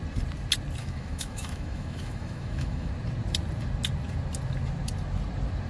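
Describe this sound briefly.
A steady low car rumble, with scattered short crisp crunches and clicks of teeth biting into and chewing a hard, unripe green mango.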